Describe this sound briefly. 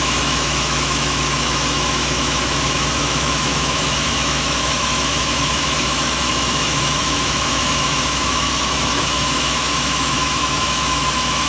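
Sawmill machinery running steadily, a constant mechanical hum with a hiss over it and no change in pitch or level.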